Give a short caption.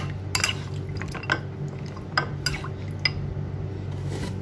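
Biscuits being dipped in a ceramic bowl of milk and set down in a glass baking dish: scattered light clinks and taps against the glass dish and the bowl, with a steady low hum underneath.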